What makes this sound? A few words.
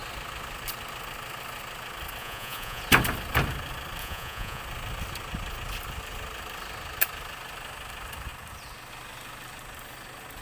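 machinery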